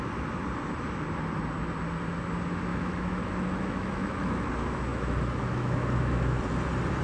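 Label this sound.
jet airliner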